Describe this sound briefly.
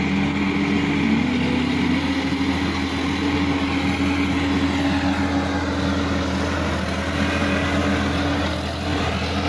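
Sonalika DI-50 RX tractor's diesel engine running under load as it works through deep paddy-field mud, its engine speed rising and falling several times.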